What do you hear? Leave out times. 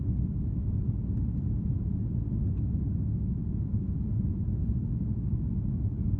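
Steady low rumble of a jet airliner's engines and airflow heard inside the passenger cabin in flight, with a few faint ticks.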